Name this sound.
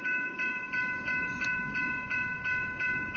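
crossing bell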